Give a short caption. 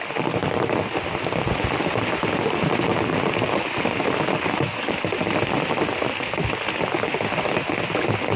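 Steady rain falling on dense foliage and a wet dirt path.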